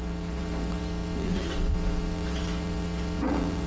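Steady electrical mains hum with a buzzy stack of overtones in the recording, left bare in a pause between spoken sentences, with a faint brief noise about two seconds in.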